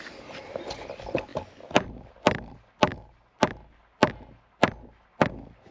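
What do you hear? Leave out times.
Claw hammer striking a hard robinia (acacia) brace rail to drive it tight into the notch of a box strainer post.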